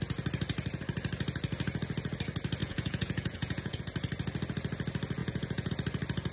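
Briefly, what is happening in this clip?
Small gasoline engine on a walk-behind two-wheel tractor, straight-piped through a 2.5 to 3-inch pipe into a 6-inch exhaust tip, idling steadily as it warms up after a cold start.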